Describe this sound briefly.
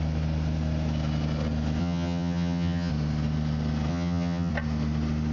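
Three-cylinder diesel engine of a compact excavator running steadily at an unchanging speed.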